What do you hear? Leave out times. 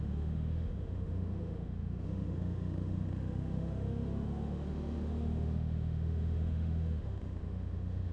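2008 Triumph Speed Triple's 1050 cc three-cylinder engine running at low road speed.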